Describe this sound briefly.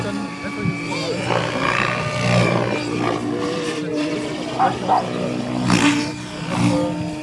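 Electric Henseleit TDR radio-controlled helicopter flying 3D aerobatics: its motor and rotor blades whine, rising and falling in pitch with the manoeuvres, with loud swells of blade noise.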